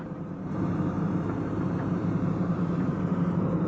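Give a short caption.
JCB backhoe loader's diesel engine running steadily, heard from the operator's cab while the backhoe arm digs, with a few short knocks.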